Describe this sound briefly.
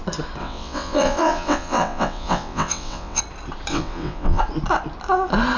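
Someone eating at the table: a spoon and chopsticks clicking against a small ceramic bowl.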